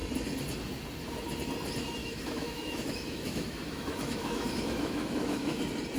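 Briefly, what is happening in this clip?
Freight cars of a Norfolk Southern train rolling past, a steady loud rumble of steel wheels on the rails with faint high wheel squeal.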